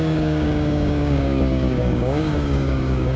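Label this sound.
snowmobile engine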